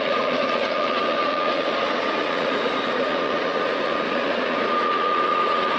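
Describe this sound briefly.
GE ES44AC diesel-electric locomotive with a V12 diesel engine working hard under load as it pulls a heavy grain train upgrade.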